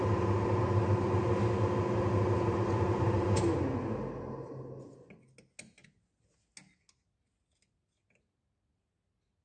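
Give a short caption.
Metal lathe running with a steady multi-tone gear whine.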